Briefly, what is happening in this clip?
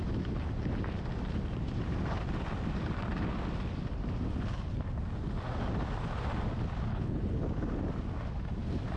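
Wind rushing over an action camera's microphone as a skier descends a snow slope, with the hiss of skis on the snow.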